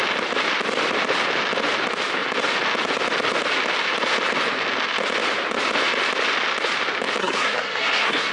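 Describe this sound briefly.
Fireworks display: many shells bursting together, a dense, continuous crackling and popping of bursts and crackling stars.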